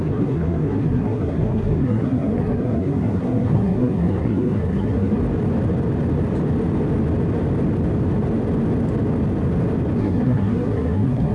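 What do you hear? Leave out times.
Steady cabin drone of an Airbus A320 in flight: engine and airflow noise, loud and even, with a faint steady hum in it.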